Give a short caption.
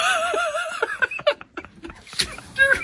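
People laughing.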